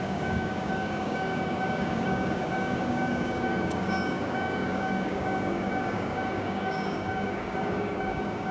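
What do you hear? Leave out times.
Railway level-crossing warning bell sounding continuously, a steady high tone with overtones, over a low rumble.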